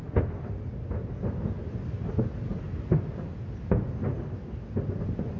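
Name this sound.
fireworks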